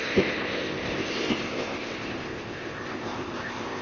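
Ocean surf breaking and washing over sand and rocks, a steady rushing noise.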